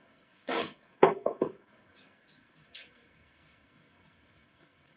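Indoor handling noises: a brief rustle about half a second in, then three sharp knocks in quick succession, followed by faint scattered ticks.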